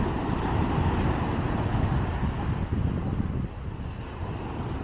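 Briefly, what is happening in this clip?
Sea surf breaking and washing up a sandy beach.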